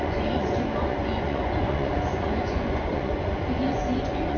Soundscapes > Indoors
Train Whirring
The sound on an MRT (Mass Rapid Transit) Train in Singapore